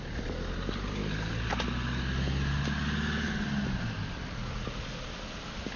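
A motor vehicle drives past: its engine grows louder to a peak about two and a half seconds in, then its pitch drops slightly and it fades away. Short knocks of footsteps sound over it.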